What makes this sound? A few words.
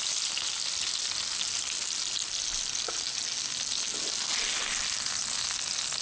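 frying oil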